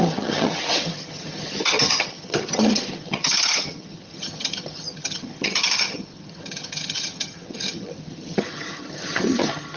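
Short, intermittent spells of quiet mechanical clicking and scraping as a car engine's crankshaft is turned by hand to move a piston up and down in its cylinder.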